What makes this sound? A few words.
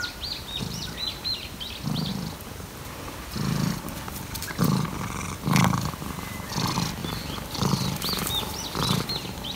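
cat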